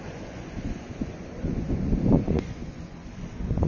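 Strong wind buffeting the microphone: a gusty low rumble that swells and falls, loudest a little past halfway.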